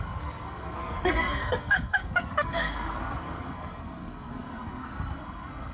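Outdoor background rumble, with a quick run of five or six short chirping calls about a second in.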